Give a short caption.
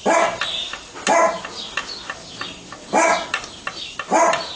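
A dog barking repeatedly.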